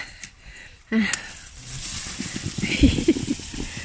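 Two short grunts of effort, then steady rustling with soft low knocks, loudest about three seconds in, as plums are gathered from among the leaves.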